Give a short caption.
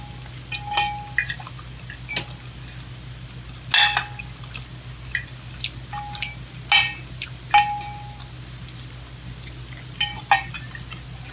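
A metal fork and spoon clinking and scraping against a bowl while eating, with sharp irregular clinks, a few of which ring briefly, and quiet chewing between them. A steady low hum runs underneath.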